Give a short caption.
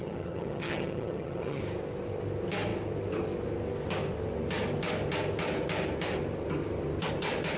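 Two steel spatulas chopping green apple on the steel cold plate of a rolled-ice-cream machine.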